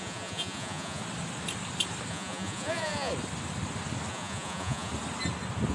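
Steady road traffic passing on a busy city street. About two and a half seconds in, a short vocal sound from a person rises and falls in pitch.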